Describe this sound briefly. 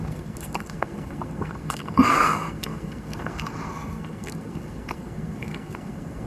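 A person chewing a mouthful of curry, with soft scattered mouth clicks.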